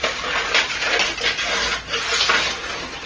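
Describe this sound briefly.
Scissors snipping through a sheet of paper in many short, irregular cuts, with the paper rustling as it is twisted and turned to follow curved drip shapes.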